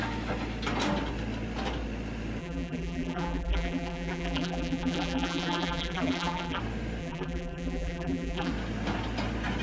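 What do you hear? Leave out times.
LiuGong compact excavator's diesel engine running steadily while its bucket digs into dirt and stones, with scattered knocks and scrapes.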